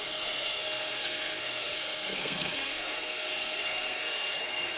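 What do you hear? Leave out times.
Electric hand mixer running steadily, its beaters whisking eggs and sugar in a stainless steel bowl, with a constant high motor whine.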